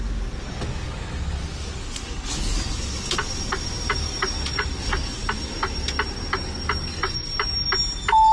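Inside a Mercedes-Benz Actros cab, the diesel engine runs with a low rumble while, from about three and a half seconds in, the turn indicator ticks evenly about three to four times a second. Near the end a cab warning tone beeps four times, short and high.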